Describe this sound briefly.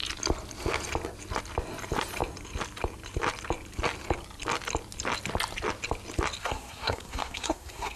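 Close-miked chewing of octopus and crunchy yellow pickled radish.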